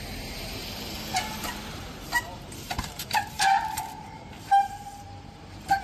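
Trials bike hopping up a rock: a series of sharp knocks as the wheels land and hit stone, several followed by a short high-pitched squeal from the bike, the loudest about three-quarters of the way through.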